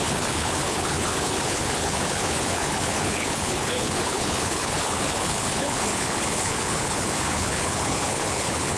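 Creek water rushing and splashing over rocks: a steady, even rush.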